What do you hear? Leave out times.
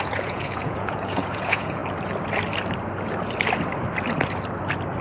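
Kayak paddling: repeated paddle splashes and water drips against an inflatable kayak. Under it.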